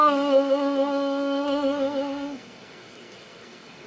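A woman's voice, unaccompanied, humming one long held note with vibrato that softens about a third of a second in and dies away at about two and a half seconds, leaving near silence.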